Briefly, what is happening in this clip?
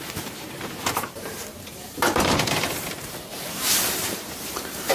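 Scattered knocks and clinks of objects being handled.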